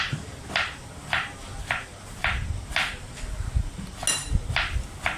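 Kitchen knife chopping vegetables on a cutting board, each stroke a sharp knock, about two a second. One louder stroke about four seconds in has a brief metallic ring.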